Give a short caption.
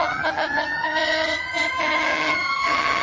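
Fire apparatus responding: diesel engines rumble.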